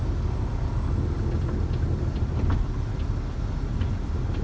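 Steady low rumble of a diesel truck's engine and road noise heard inside the cab while driving, with a few faint ticks over it.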